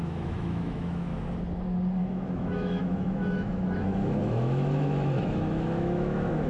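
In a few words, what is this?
car engine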